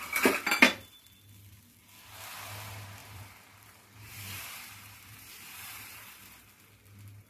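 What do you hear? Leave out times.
Metal utensils scraping and clinking on a hot dosa pan.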